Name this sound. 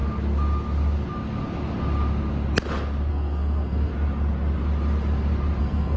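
shotgun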